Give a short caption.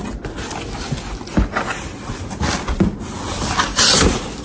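Hands opening the flaps of a cardboard shipping box and handling the plastic bubble wrap packed inside: a few scattered knocks and thuds.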